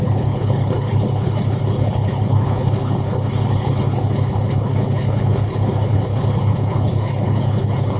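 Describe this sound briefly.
Cummins diesel engine of a 2008 Ram pickup idling steadily.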